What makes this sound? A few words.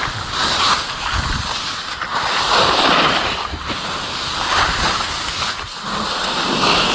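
skis on snow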